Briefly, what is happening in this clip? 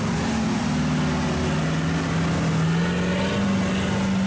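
Off-road vehicle engine revving under load, its pitch rising and falling over and over.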